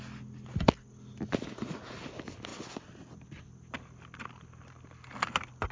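Plastic CD cases and loose wires clattering and rustling as a hand rummages through clutter under a car seat. There is a sharp click about half a second in and a few more clicks near the end.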